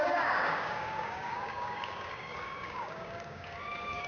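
Audience applause in an arena that dies away within the first second, leaving a quieter stretch with a few faint held tones.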